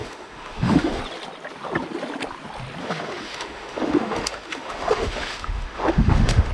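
Double-bladed paddle strokes of a packraft on calm river water, a splash and pull about once a second on alternating sides. Toward the end, wind starts buffeting the microphone with a low rumble that becomes the loudest sound.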